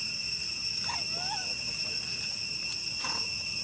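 Steady, high insect chorus of crickets or cicadas. It is broken by a few short squeaks and, about one and a half seconds in, one brief call that rises and falls.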